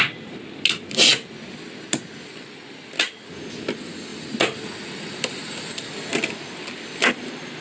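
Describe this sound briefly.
Small neodymium magnet balls clicking as they snap against each other, in irregular sharp ticks, with a few longer rattling slides as rows and sheets of balls are pushed and reshaped by hand.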